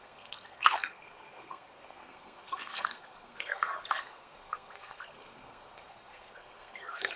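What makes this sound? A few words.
footsteps in water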